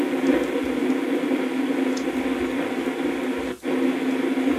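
Sony CRF-320 shortwave receiver at full volume giving out steady static while its tuning dial is turned, with no station coming through; the noise cuts out for an instant about three and a half seconds in. The empty band is a sign of the receiver's shortwave fault, which the owner calls definitely not normal.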